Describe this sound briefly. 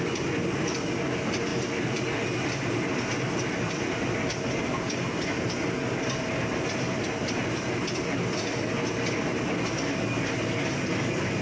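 Napkin paper two-colour printing and folding machine running at speed: a steady, dense mechanical clatter of rollers and folding gear with rapid ticking throughout.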